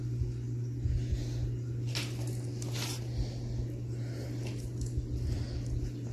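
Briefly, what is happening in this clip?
A golden retriever puppy moving about on a hardwood floor.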